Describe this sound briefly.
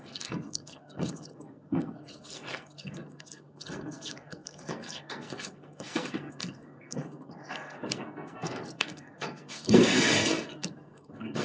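A hand squishing and rustling fish fillets through a wet, milk-soaked breadcrumb mix in a ceramic bowl, with many small scrapes and squelches.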